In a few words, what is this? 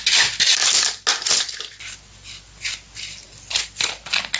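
nail file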